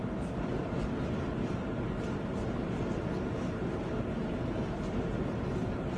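A steady rushing rumble, heaviest in the low end, with faint soft ticks on top.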